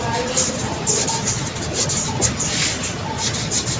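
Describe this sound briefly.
Pen writing on paper: faint, irregular scratching strokes as letters are written out.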